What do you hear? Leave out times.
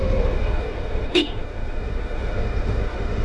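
Suzuki V-Strom motorcycle's V-twin engine running as it rides at low speed.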